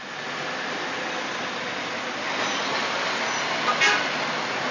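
Busy road traffic at a roundabout: a steady noise of car, minibus and bus engines and tyres, with a short vehicle horn toot about four seconds in.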